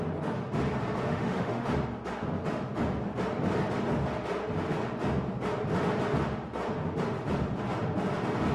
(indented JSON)
{
  "title": "Av. Francia, Valparaíso - Batucada rehearsal in Valparaiso",
  "date": "2015-11-18 17:00:00",
  "description": "On Francia Avenue in Valparaiso, a batucada band is rehearsing inside a hangar... I record them from the entrance of the place.",
  "latitude": "-33.05",
  "longitude": "-71.61",
  "altitude": "84",
  "timezone": "America/Santiago"
}